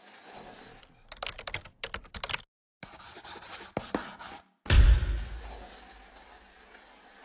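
Bursts of quick clicks like typing, then a scratchy hiss, each cut off abruptly, and then a single deep boom about four and a half seconds in that fades into a low rumble.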